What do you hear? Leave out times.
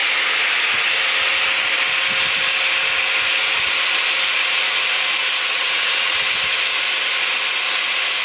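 Electric angle grinder running steadily with an abrasive disc grinding the edge of an aluminium plate knife blank: a steady motor whine under a hissing grind.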